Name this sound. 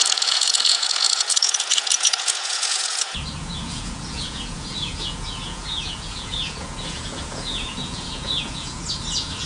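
metal parts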